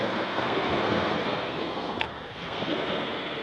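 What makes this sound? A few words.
surf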